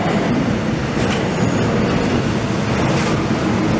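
Seoul subway electric commuter train rolling past close by, its wheels rumbling steadily on the track, with a few sharp clicks from the rail joints.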